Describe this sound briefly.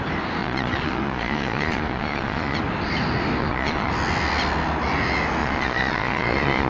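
Birds calling, crows among them, over a steady outdoor background rumble and hiss.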